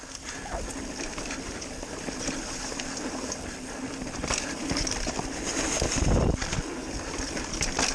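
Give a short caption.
Mountain bike riding fast down a dirt trail: tyres rumbling over the ground, with the chain and frame rattling and knocking over the bumps.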